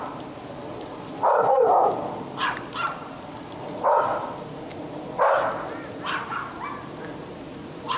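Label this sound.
dog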